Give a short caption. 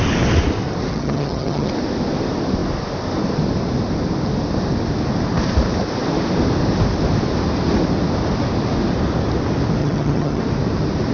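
Whitewater rapids of a creek in high flood, rushing loudly and steadily close around a kayak running them.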